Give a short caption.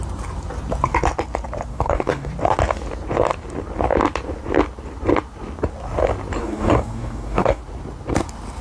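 Close-miked crunching bites into a brittle white chalky slab and chewing of the pieces.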